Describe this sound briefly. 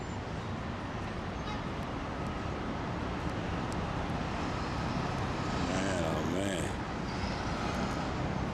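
Steady city traffic noise with a low hum underneath.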